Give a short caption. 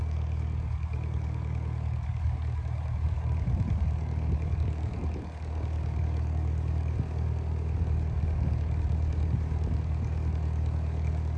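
Farmall H tractor's four-cylinder engine running steadily at low revs as the tractor drives slowly.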